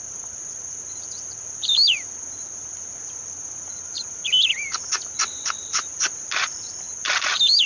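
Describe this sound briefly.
A steady, high insect trill runs unbroken.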